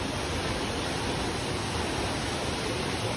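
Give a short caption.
Waterfall's steady rush of falling water, an even hiss with no breaks.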